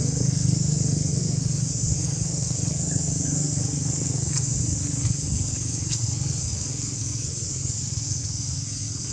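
An engine running steadily, slowly growing fainter, under a constant high hiss, with a few faint clicks about halfway through.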